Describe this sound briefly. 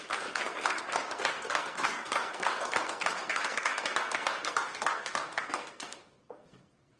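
Audience applauding.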